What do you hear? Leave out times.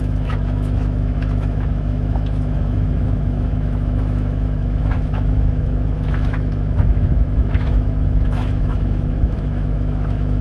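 A steady low machine hum that holds unchanged throughout, with scattered light ticks and taps over it.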